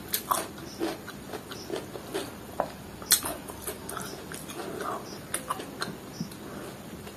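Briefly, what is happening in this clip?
Close-up mouth sounds of eating rice and chicken liver curry by hand.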